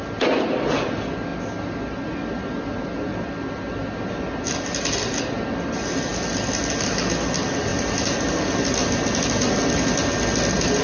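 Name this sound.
welding arc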